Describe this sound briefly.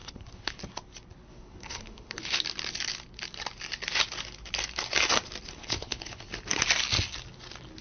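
Foil trading-card pack wrappers crinkling and tearing as packs are ripped open by hand, in irregular bursts with a few sharper snaps.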